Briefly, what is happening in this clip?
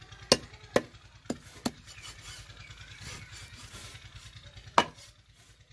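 A long knife chopping through a whole fish onto a wooden log block in sharp, hard blows.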